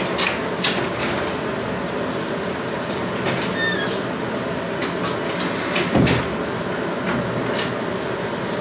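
A wooden door being opened and then shut with a thud a little past the middle, with scattered clicks and knocks from the latch and handling, over steady background noise.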